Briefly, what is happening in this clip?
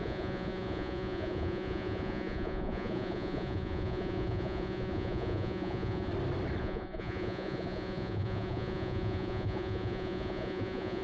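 Quadcopter drone's electric motors and propellers buzzing steadily in flight, as picked up by the onboard camera, the pitch wavering up and down as the throttle changes.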